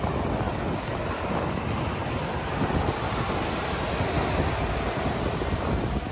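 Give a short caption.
Atlantic surf breaking and washing up over wet sand, with wind buffeting the microphone as a steady low rumble under the wash.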